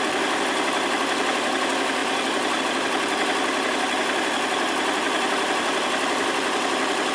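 Zetor 4712 tractor's diesel engine running steadily at low revs.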